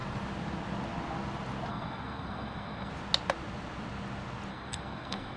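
Two sharp clicks in quick succession about three and a half seconds in, and a fainter one near five seconds, from multimeter test probes being handled at a solar charge controller's terminals. Under them is a steady hiss with a faint low hum.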